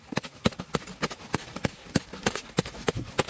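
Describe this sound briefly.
A digging tool chopping repeatedly into dry, stony soil.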